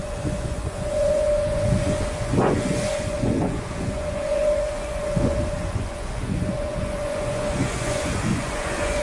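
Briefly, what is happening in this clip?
Gusting wind buffeting the microphone on an open ship's deck, with a steady high tone that holds one pitch throughout and swells and fades with the gusts.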